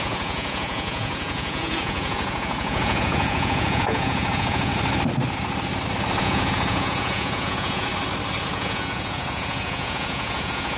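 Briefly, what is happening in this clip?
Engine-driven homemade bandsaw mill running steadily while its band blade saws lengthwise through a teak log.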